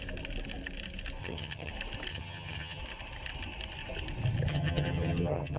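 Underwater ambience picked up by a camera in its housing: a dense crackle of small clicks over a low rumble. The rumble grows louder over the last second and a half, then the sound cuts off abruptly.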